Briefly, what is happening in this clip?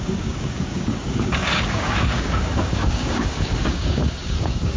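Steam train on the move, heard from a carriage window: the steam locomotive's exhaust and hiss over the coaches' wheels on the rails.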